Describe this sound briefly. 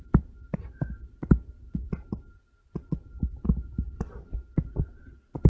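Stylus tapping on a tablet screen while handwriting, an irregular run of light taps.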